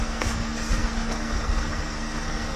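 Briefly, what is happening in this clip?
Steady low mechanical hum of a running motor.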